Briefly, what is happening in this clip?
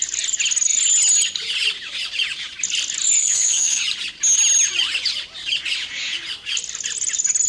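Cucak keling birds calling: a busy, unbroken run of quick chirps and chattering.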